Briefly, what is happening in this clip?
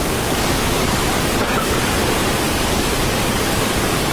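A cruise ship's wake churning astern: a steady, loud rush of foaming, tumbling water.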